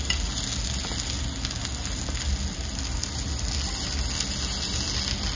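Steady sizzling hiss of food frying in a restaurant kitchen, with a low steady hum underneath.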